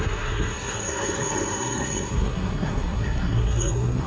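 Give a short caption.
Wind buffeting the microphone and road noise as an electric scooter rides through city traffic.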